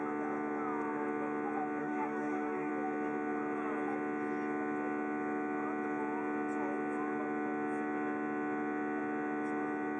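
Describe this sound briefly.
Steady engine drone inside an Airbus A321 cabin during the climb after takeoff: a constant hum of several steady tones over a rushing background.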